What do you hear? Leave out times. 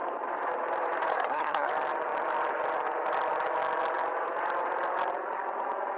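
Several UH-60 Black Hawk helicopters flying low overhead, their rotors and twin turboshaft engines making a loud, steady noise.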